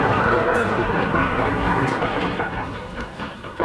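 Audience applauding in a lecture hall, the clapping thinning and dying away over a few seconds, with a single sharp knock near the end.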